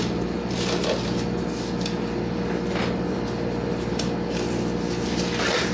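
Disposable gloves being pulled onto the hands: faint rubbery rustling and soft snaps, a few separate strokes with the loudest near the end, over a steady low hum.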